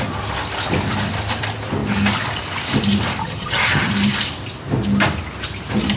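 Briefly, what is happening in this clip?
Clothes being washed by hand in a basin: water splashing and sloshing in uneven surges as the wet laundry is rubbed and wrung.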